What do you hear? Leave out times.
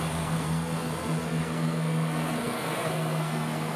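Diesel train engine running at a steady pitch, a constant low hum over a broad mechanical noise.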